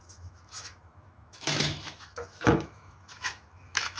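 Plastic model-building wall pieces being handled, slid and set down on a paper-covered tabletop: a few scattered rubs and light taps, the sharpest about two and a half seconds in.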